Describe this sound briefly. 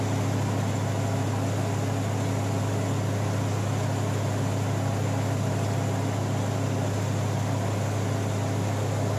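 Lincoln SA-200 engine-driven welder running steadily at a constant speed with its freshly rebuilt carburettor, giving an even drone with no surges or stumbles.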